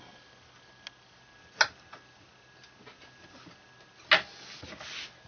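Kitchen knife cutting broccoli on a wooden cutting board: a few scattered knocks of the blade on the board, two of them sharp and loud, about one and a half seconds in and about four seconds in, the second followed by a short scraping rustle.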